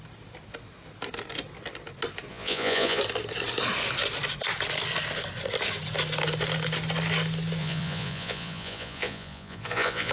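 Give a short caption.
Cardstock being folded and pinched into tight box corners by hand: intermittent paper crinkling, rustling and small sharp clicks, with a couple of quieter pauses.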